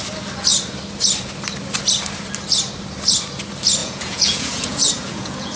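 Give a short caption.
Knitting needles working fluffy yarn, faint and rhythmic.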